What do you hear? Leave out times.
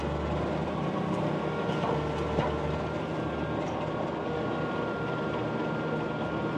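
A TYM T25 compact tractor's 25-horsepower diesel engine running hard to drive a Baumalight MP348 PTO forestry mulcher as it grinds through brush. The engine pitch sags and recovers as the mulcher takes the load, and sharp cracks of wood come through now and then.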